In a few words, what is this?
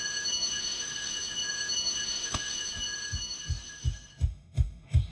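bell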